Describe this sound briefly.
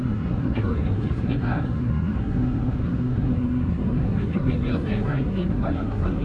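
Scania truck's diesel engine droning steadily inside the cab while driving on the road.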